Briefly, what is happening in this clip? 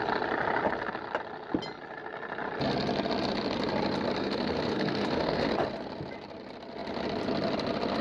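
Belt-driven wood lathe running steadily, its motor and spindle turning while the wood is worked; the sound changes abruptly a few times.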